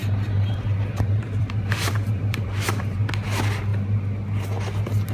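Hands handling a product box and its inner tray: scattered short scrapes, rustles and taps as the box slides open, over a steady low hum.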